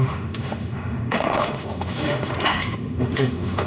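Metal tools clinking: a socket, short extension bar and ratchet handled and fitted together, giving several sharp clinks with a brief ring, the loudest about one and a half seconds in.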